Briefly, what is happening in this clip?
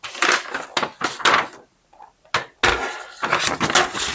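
A sheet of paper rustling as it is handled and laid on a paper trimmer.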